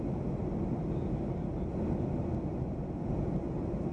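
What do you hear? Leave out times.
Steady cabin drone of a Boeing 737-500 in flight, the noise of its CFM56-3 turbofan engines and the rush of air over the fuselage, heard from a window seat over the wing. It holds a low, even level throughout.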